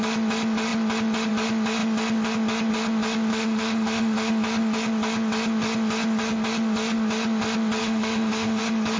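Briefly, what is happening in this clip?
1995 Geo Metro's 1.3-litre four-cylinder engine held flat out at a steady, very high rev with no letup, being deliberately run to destruction.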